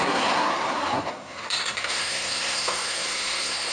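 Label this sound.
spray can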